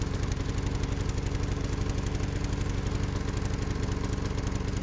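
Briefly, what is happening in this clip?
A walk-behind lawn mower's 6 hp Briggs & Stratton engine running steadily, with an even, rapid firing beat.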